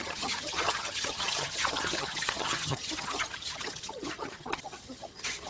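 Dry leaf litter and twigs crackling and rustling underfoot: a dense run of small, irregular crackles.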